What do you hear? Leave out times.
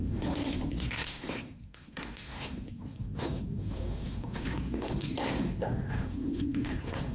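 Hands kneading, pressing and folding a thick glitter slime packed with water balls and sequins.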